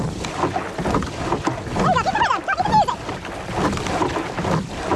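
Rowing shell under way: water rushing along the hull and wind buffeting the bow-mounted microphone, swelling and easing unevenly. About two seconds in, a few short voice-like calls rise and fall for about a second.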